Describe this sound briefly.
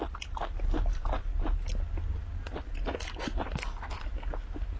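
Close-miked eating sounds: wet smacking and chewing of a soft, creamy food, with many quick sharp clicks. A metal spoon clinks and scrapes on the plate, over a low steady hum.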